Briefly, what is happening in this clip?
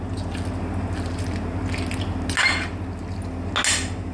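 Metal spoon scraping and clinking against a ceramic plate and a glass bowl as boiled macaroni is pushed off the plate.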